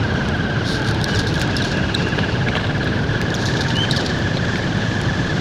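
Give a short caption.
A steady hiss.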